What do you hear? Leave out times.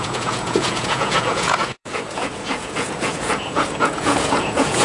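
Two giant schnauzer puppies panting and scuffling as they play with a Jolly Ball.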